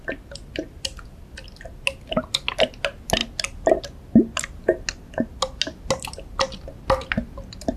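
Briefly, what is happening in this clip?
Water sloshing inside a clear plastic bottle as it is tipped back and forth by hand: quick, irregular plops and gurgles, with a few short pauses.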